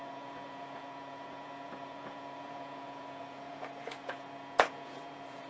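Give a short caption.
Steady electrical hum with a few fixed tones. Over it come a few small clicks and taps as the printed pieces and the super glue are handled on a wooden table.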